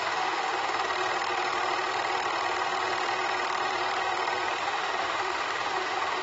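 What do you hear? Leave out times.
An 8mm film projector running steadily, a constant mechanical whirr.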